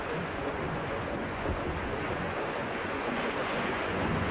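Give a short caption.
Rushing whitewater of a river rapid, with wind and rumble on the camcorder microphone as the canoe runs it.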